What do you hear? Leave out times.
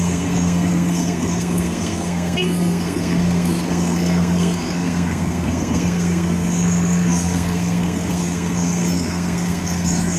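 A steady, unchanging low hum over a background of outdoor noise.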